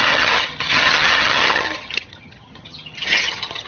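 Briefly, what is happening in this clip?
Sea snail shells clattering and grating against one another and the metal bowl as they are rubbed and stirred by hand in salted water, with some splashing.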